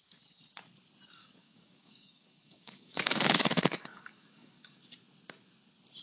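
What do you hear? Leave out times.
A bird flapping its wings and splashing at a bird bath, right at the microphone.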